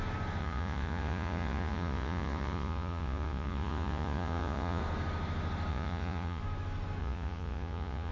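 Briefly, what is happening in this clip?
Heavy diesel engine of a loaded hauling machine running steadily with a deep, even drone.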